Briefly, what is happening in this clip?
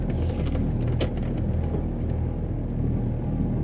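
Engine and road noise of a car driving slowly in town, heard from inside the car.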